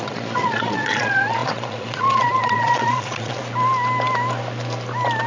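Newborn Bernese Mountain Dog puppy crying in high, mewing squeals, about four short cries that waver slightly in pitch.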